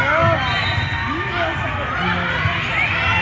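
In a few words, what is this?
volleyball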